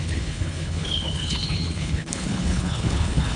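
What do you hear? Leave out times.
Pot of beef curry boiling over a wood fire: steady bubbling and a low rumble, with a few faint crackles from the burning wood. A few short bird chirps sound over it.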